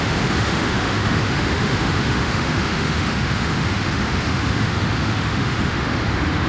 Tandel, Luxemburg - Longsdorf, wheat field in the wind
An einem Weizenfeld an einem windigen Sommertag. Der Klang des Windes in den bewegten Weizenähren.
At a wheat field on a windy summer day. The sound of the wind moving wheat ears.
Tandel, Luxembourg, 7 August 2012